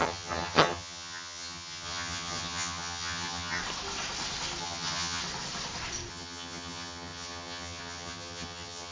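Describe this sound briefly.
Several sharp clinks and knocks of metal kitchenware being handled at a small electric oven.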